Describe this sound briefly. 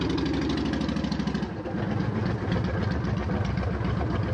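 Vehicle engine running while riding down a street.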